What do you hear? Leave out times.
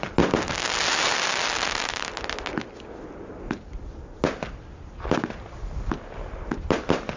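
Fireworks going off.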